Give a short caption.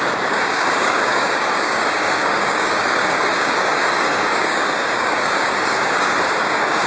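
Steady rushing wind noise over the microphone of a camera mounted on a moving motorcycle, with no distinct engine note.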